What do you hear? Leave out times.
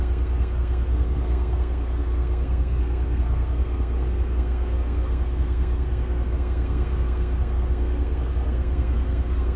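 Heuliez GX 137 city bus with its Iveco Tector 7 diesel engine running steadily: a constant low drone with a steady hum that does not change.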